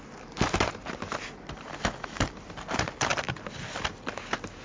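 Cardboard trading-card hobby boxes being set down and pushed together on a table: a string of irregular knocks and light taps as they are lined up and squared.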